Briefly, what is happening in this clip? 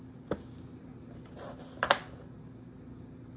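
A few light, sharp taps and clicks as clay and a needle tool are handled against a hard work board while a clay coil is shaped and cut.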